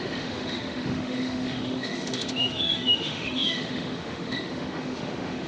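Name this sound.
bird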